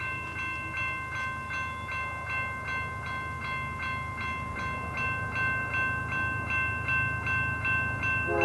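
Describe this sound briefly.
Grade-crossing warning bell starts ringing with rapid, even strokes over the low rumble of an approaching freight train, growing louder.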